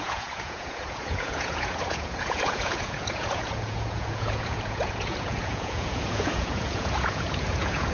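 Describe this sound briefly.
Shallow lake water sloshing and lapping around a landing net at the bank as a common carp is released.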